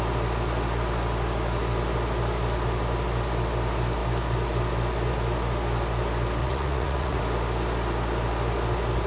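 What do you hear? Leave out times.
Model coal train's hopper cars rolling steadily along the track, a constant whirring hum of wheels on rails.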